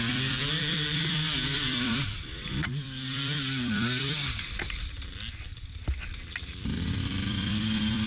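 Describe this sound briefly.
Beta RR 200 two-stroke enduro motorcycle engine revving up and down as it is ridden over rough, rutted ground.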